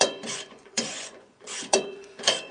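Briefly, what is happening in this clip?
Metal parts of a new log splitter being handled and fitted during assembly.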